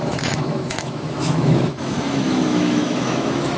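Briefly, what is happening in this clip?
MIG welder arcing in short bursts of crackle as a hub is tacked onto a steel saw blade.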